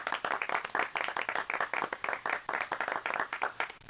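Hand clapping from a few people, quick uneven claps that die away near the end.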